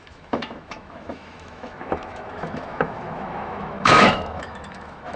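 Pneumatic impact wrench fired in one short, loud burst about three and a half seconds in, breaking loose a tight 17 mm caliper mounting bracket bolt. Before it come a few sharp clicks and knocks of the socket being fitted onto the bolt.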